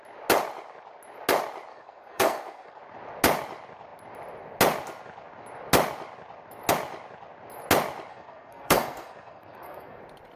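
Polymer80 Glock 26 build, a 9mm subcompact pistol, fired in a steady string of about ten shots roughly one a second, each shot followed by a ringing echo. After the last shot come a few small metallic clicks near the end as the emptied pistol is handled.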